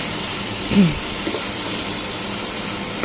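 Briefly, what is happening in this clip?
Taro corms and hilsa fish pieces sizzling in spice paste in a nonstick frying pan, stirred with a spatula that gives a few light scrapes and taps.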